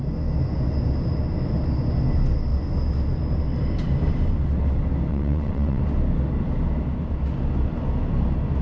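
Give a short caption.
On-board running noise of a four-wheeled Czech railcar trailer on the move behind a Class 811 diesel railcar: a steady low rumble of wheels on track and the diesel, very noisy, with a few light clicks.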